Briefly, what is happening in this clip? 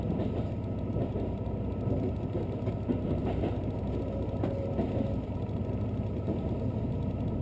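Onboard sound of a limited express train running along the track: a steady low rumble of wheels and running gear, with an occasional clack as the wheels cross rail joints.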